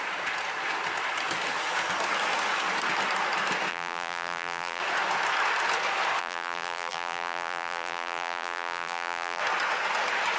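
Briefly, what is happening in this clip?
Accurascale Class 37 model locomotive and a long rake of Mark 1 coaches running on the layout's track, a steady rolling rumble of wheels on rail that grows louder as the train comes closer.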